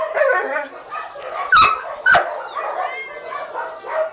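Dog whining and yelping at a cat, with two sharp, loud barks about two seconds in, half a second apart.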